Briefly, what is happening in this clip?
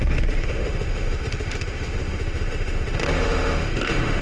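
Two-stroke Sherco SE-R 250 trail bike engine idling, with several short bursts of throttle, and other dirt bikes running close by.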